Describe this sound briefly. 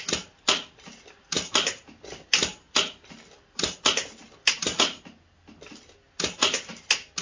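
Straight-stitch sewing machine sewing short, closely spaced stitches for a buttonhole in stop-start spurts.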